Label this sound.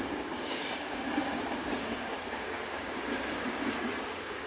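train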